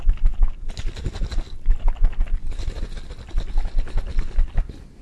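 Rapid, irregular tapping of fingers on small glass bottles, one partly filled with liquid. The tapping dies down about five seconds in.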